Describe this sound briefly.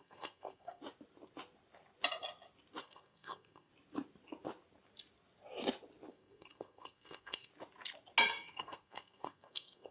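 A person chewing a mouthful of Little Gem lettuce wrapped around dak galbi: a steady run of crisp crunching and chewing.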